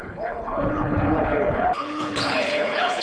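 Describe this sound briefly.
Basketball bouncing on a hardwood gym floor, with players' indistinct voices echoing in a large hall.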